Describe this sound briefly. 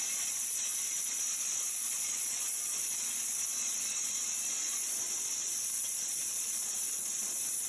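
Handheld fibre laser welding torch hissing steadily while welding stainless steel, the hiss of its shielding gas.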